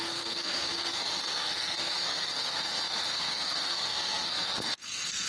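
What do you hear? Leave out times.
Battery-powered Plarail-type toy locomotive's motor and plastic gears whirring steadily while it lies derailed on its side, its wheels spinning freely.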